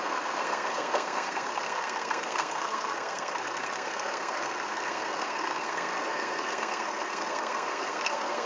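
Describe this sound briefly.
Engine of a small work vehicle running steadily as it drives along, with a constant mechanical clatter.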